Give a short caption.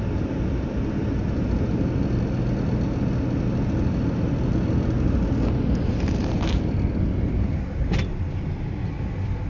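Steady low road and engine noise of a car driving, heard from inside the cabin.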